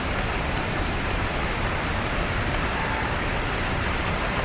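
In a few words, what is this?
noise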